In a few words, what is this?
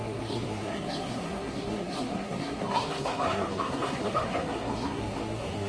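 ducklings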